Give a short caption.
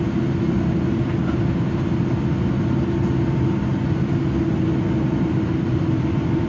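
Steady cabin drone inside a Boeing 787 Dreamliner on the ground, heard at a front window seat.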